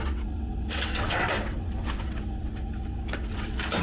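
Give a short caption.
Parchment paper crinkling and rustling in several short bursts as sliced carrots are tossed and spread on it by hand, over a steady low hum.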